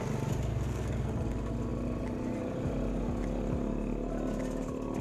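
Small motorcycle engine running steadily while moving along a street.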